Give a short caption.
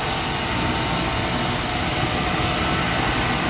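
Homemade lapidary polishing machine running.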